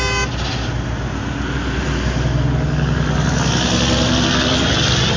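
Highway traffic passing close by: the engines of trucks and cars running, with tyre noise swelling as a vehicle goes past in the second half. A short beep sounds just after the start.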